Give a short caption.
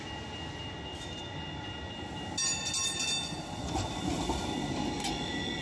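Alstom Citadis low-floor city trams running on street track with a steady low rumble.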